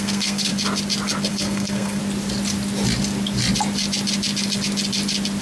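Dennerle Nano Alginator magnet cleaner scraping hard coralline red algae crusts off aquarium glass: rapid, irregular scratching clicks with a short lull partway through. A steady low hum sits underneath.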